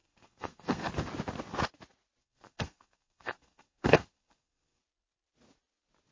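Handling noise near the microphone: a second of rustling, then three short knocks, the last the loudest.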